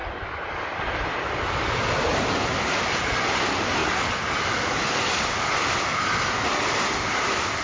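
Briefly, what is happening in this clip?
An electric commuter train pulls away, its traction motors giving a rising whine of several tones while the wheels click over rail joints.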